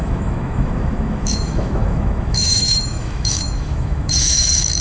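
Spinning reel on a fishing rod sounding in four short, high-pitched ringing bursts while a big channel catfish pulls on the line, over a steady low rumble.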